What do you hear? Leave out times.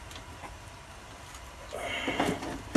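A plastic seed tray being set down and moved into place on a greenhouse heat tray.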